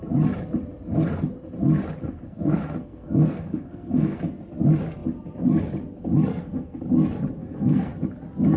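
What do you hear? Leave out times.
Electrolux LEC 12 top-loading washing machine in its wash cycle, the agitator swinging back and forth through a load of white clothes and water.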